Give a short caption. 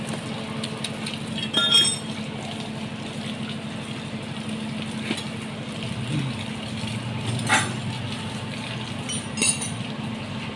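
Metal tools clinking and tapping against a bare Kubota tractor diesel engine block, with many short sharp clinks scattered through.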